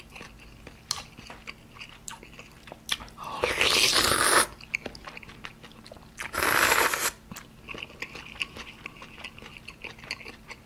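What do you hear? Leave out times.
Close-miked eating of beef and pork soup with rice.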